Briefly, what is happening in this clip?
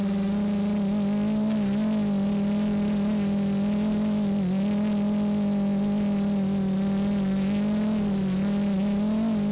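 Quadcopter drone's motors and propellers humming steadily, the pitch wobbling slightly as it manoeuvres.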